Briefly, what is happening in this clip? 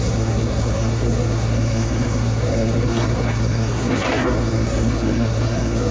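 Sany mini excavator's diesel engine running steadily with a hum from the hydraulics as the boom, arm and bucket move, and a few sharp metal clanks.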